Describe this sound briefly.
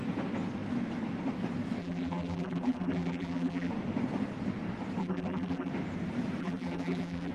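ICE high-speed trainset passing on the station tracks, its wheels rumbling and clacking over the rail joints.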